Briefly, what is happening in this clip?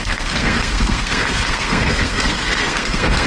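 Mountain bike descending a dirt and leaf-litter trail: knobby tyres rolling and crunching over the ground, with the bike rattling and knocking irregularly over roots and rocks.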